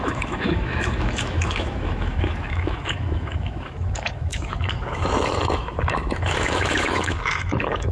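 Close-miked mouth sounds: small wet clicks of chewing fried kimbap, then sips and gulps of iced cola from a glass mug about four and a half seconds in. A low steady hum runs underneath.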